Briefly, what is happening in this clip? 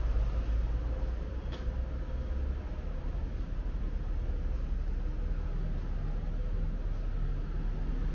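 Urban street ambience: a steady low rumble of road traffic, with a faint steady hum through the first two-thirds.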